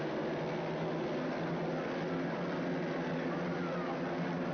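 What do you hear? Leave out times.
A pack of midget race cars lapping a dirt oval: several engines run together at steady high revs, their pitches rising and falling as cars pass and work through the turns.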